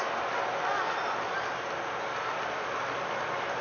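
O scale model trains running on the layout's track, a steady rolling noise.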